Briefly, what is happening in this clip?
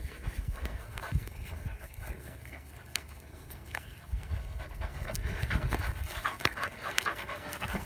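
A dog panting close to the microphone.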